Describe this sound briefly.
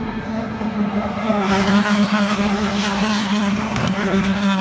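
A pack of BTCC touring cars running nose to tail through a corner, their two-litre turbocharged four-cylinder engines blending into one loud drone.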